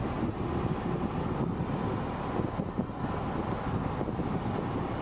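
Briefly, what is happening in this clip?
Truck engine on a digger derrick running steadily at idle.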